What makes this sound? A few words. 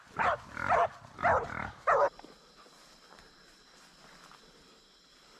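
pig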